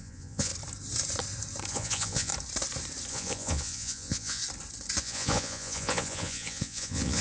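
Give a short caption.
Soaked blocks of pure cement crumbled by hand over a tub of water: irregular crunching and crackling.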